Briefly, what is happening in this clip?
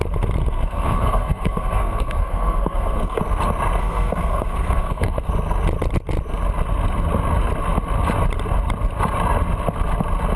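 Steady rush and rumble of wind and road noise on a bike-mounted camera's microphone while cycling through city traffic, with a few sharp knocks.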